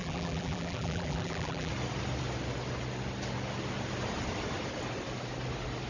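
Steady rain falling on the roof sheeting overhead, an even hiss. A low steady hum runs underneath and drops out for about a second some three and a half seconds in.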